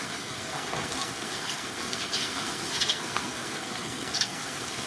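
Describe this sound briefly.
Outdoor tree-canopy ambience.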